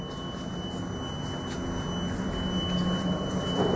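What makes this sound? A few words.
vending machine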